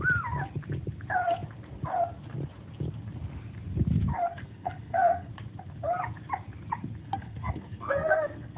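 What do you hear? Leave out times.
Young English Springer Spaniel puppies, about four weeks old, whining and squeaking in many short high calls that bend in pitch, coming in clusters, with a couple of low thumps.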